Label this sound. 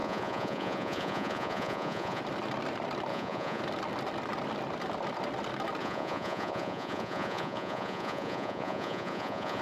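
rain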